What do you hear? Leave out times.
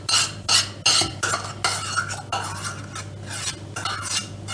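Metal spoon scraping and clinking against a container while thick custard cream is spooned out onto a cake, in several short bursts of scraping and taps with pauses between. A faint steady hum runs underneath.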